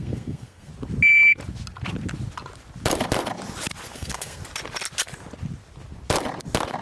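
A shot timer's start beep, then pistol shots: a draw and two quick shots about two seconds later, a pause of about three seconds for an emergency magazine change, and two more shots. The shots crack sharply with a short echo over the range.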